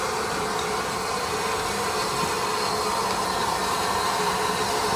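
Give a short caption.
Rebuilt Southern Railway Battle of Britain class steam locomotive 34053 'Sir Keith Park' moving slowly up to and alongside, its steady hiss and hum growing louder all the way.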